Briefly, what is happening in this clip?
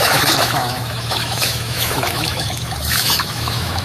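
Pond water sloshing and trickling as a seine net is dragged and lifted through the shallows, with a few sharp splashes.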